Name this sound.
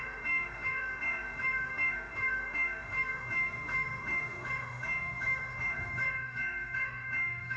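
crossing bell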